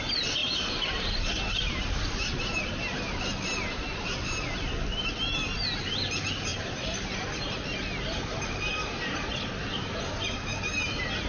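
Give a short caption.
Many small birds chirping in quick, short calls throughout, over a steady low hum of background noise.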